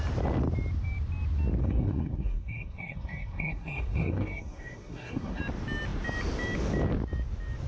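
XC Tracer Maxx paragliding variometer sounding its climb tone: short beeps, about three a second, whose pitch wavers up and down, the sign that the glider is in rising air. Under it, wind buffets the microphone in gusts, and this is the loudest sound.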